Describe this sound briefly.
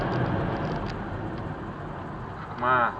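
Steady road and engine noise inside a moving car, picked up by a dashcam.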